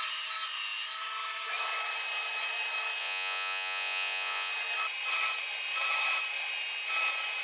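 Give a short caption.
Belt grinder running and sanding a wooden knife handle.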